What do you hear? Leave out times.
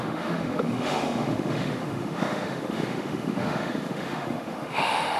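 Inline skate wheels rolling over a wooden plank boardwalk: a steady, rough rumble that swells and eases in a loose rhythm.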